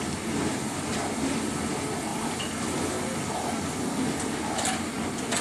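Turntable carrying the class 52 steam locomotive 52 8079: a steady rumble, with two sharp clicks near the end.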